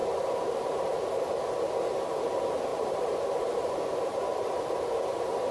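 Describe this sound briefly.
Steady, even hiss of recording noise with no distinct event in it.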